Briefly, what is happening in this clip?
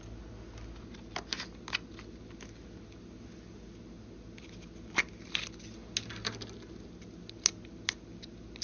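Scattered sharp plastic clicks, taps and short crinkles from handling small bottles, caps and a plastic pouch while ingredients go into a glass dish of slime base. A faint steady hum sits underneath.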